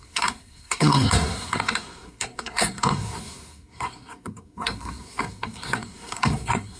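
Insulated screwdriver tightening the screws of an electric shower's terminal block: irregular clicks and short scrapes as the blade turns in the screw heads. The connections have worked loose and are being tightened up.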